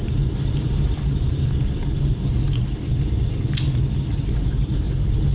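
A person chewing soft bread, with a few small clicks over a steady low background hum.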